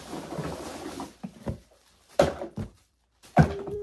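Empty toiletry bottles being handled and set down: a sharp knock, a second of rustling, then several separate thuds.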